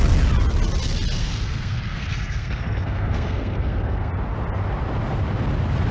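A steady, deep rumbling roar with a hiss over it, strongest in the first second and then holding level.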